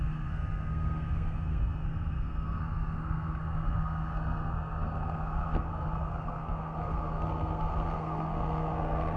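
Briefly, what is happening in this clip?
Rotax 447 two-stroke twin engine of a powered parachute running at flight power as it flies low past.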